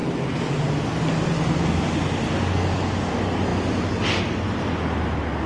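City street traffic noise with a vehicle engine's low, steady hum, and a brief hiss about four seconds in.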